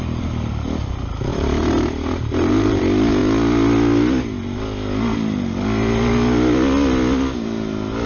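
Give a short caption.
Honda motocross bike engine being ridden hard, revving up and dropping back again and again, with the sound cutting off briefly several times as the throttle is chopped.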